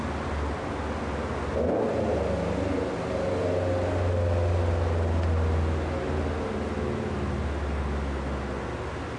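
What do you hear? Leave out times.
Metrolink diesel commuter train approaching.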